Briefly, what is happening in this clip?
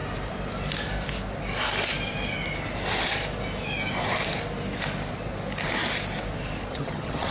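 A sheet of paper being handled and folded, rustling and crinkling, with sharp crackles and clicks as creases are pressed in.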